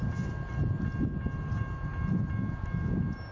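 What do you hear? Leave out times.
Railroad grade-crossing warning bell ringing steadily while the crossing gates come down, over a low, uneven rumble.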